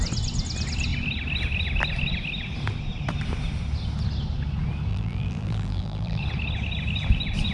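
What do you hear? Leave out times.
Songbirds singing in a morning chorus.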